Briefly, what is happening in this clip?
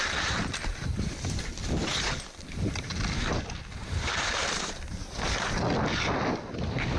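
Skis hissing and scraping through soft snow in a run of turns.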